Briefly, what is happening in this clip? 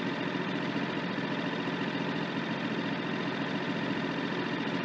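Kawasaki small engine idling steadily.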